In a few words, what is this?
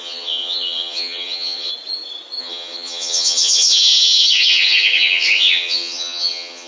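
bird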